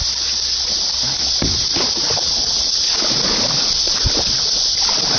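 Floodwater rushing steadily around a kayak running down a swollen, fast river, with a few splashes and short knocks from the paddle.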